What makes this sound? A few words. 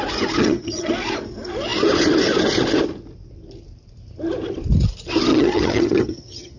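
RC car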